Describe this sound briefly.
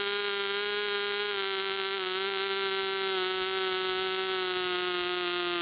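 AE 0.1cc model diesel engine running steadily on its propeller.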